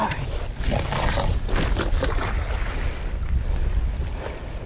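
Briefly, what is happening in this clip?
Wind rumbling on the microphone over water.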